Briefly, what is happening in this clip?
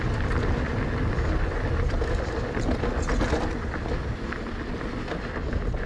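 2019 Giant Trance E+ 2 electric mountain bike riding downhill on a dirt trail: wind buffets the microphone and the tyres and frame rattle steadily.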